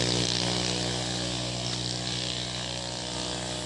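A motor engine drones steadily at a constant pitch and slowly fades.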